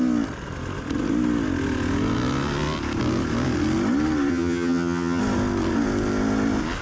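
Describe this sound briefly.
Dirt bike engine revving up and down as it rides a trail.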